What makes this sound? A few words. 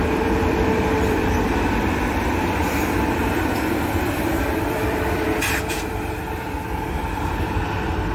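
train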